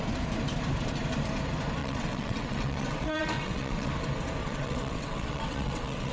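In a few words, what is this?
diesel locomotive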